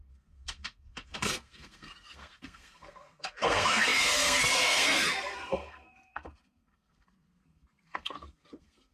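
A power tool runs on wood for about two seconds and then winds down, with a faint whine that rises and falls. Before and after it come light knocks and clicks of wood being handled.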